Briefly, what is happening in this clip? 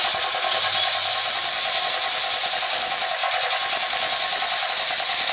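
Compressed-air paint spray gun hissing steadily as it sprays paint, with a steady hum running under the hiss.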